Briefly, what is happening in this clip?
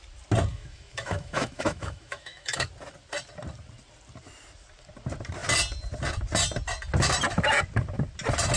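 Irregular clinks and knocks of hard objects being handled.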